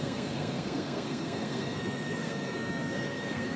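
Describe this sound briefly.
Woodworking machines running, circular saws and a planer-thicknesser, a loud steady din.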